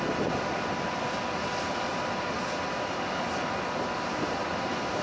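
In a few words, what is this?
ship machinery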